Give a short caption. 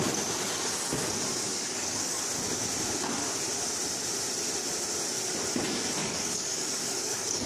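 Automatic carton erecting, case packing and sealing line running: steady machine noise with a constant high hiss, and scattered clicks and knocks as the mechanisms cycle and cartons move along the conveyors.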